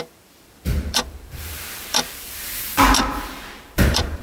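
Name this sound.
ticking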